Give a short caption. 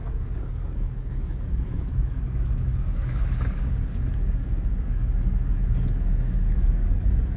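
Car driving slowly, heard from inside the cabin: a steady low engine and road rumble.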